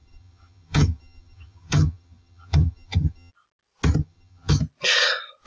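Computer mouse clicks: about seven single, sharp clicks spaced roughly a second apart, with a brief soft rustle about five seconds in.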